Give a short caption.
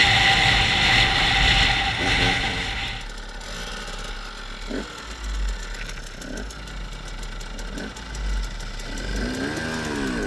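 KTM two-stroke enduro motorcycle heard from the rider's helmet.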